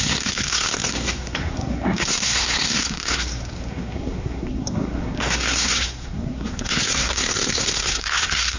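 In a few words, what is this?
dragonfly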